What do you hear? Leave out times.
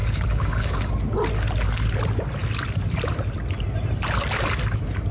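Soft splashing and lapping water from a man and a Belgian Malinois swimming together in a pond, a few separate splashes over a steady low rumble.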